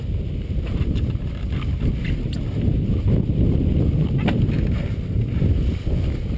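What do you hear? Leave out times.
Wind rumbling on an action camera's microphone, getting louder through the stretch, with a few sharp clicks.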